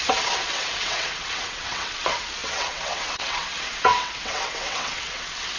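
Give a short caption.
Chicken, scrambled egg and onion-tomato masala sizzling in a black wok while a wooden spatula stirs and tosses them. There are a few sharp knocks of the spatula against the pan.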